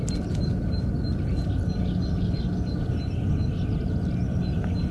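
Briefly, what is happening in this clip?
Small birds chirping over a steady low outdoor rumble.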